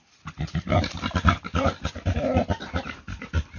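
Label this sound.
pig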